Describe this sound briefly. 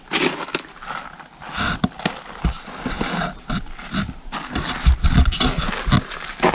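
Footsteps crunching on snow and frozen dirt.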